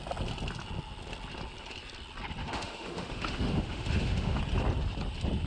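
Trek Marlin hardtail mountain bike riding over a dry dirt trail: knobby tyres crunching over dirt and dry leaves while the bike knocks and rattles irregularly over the bumps. It gets louder about halfway through.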